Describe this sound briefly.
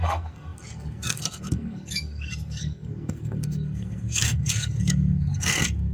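Phone camera being handled and repositioned: scattered clicks, knocks and rubbing.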